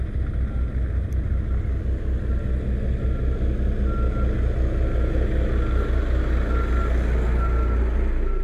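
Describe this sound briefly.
A vehicle engine runs steadily with a low rumble.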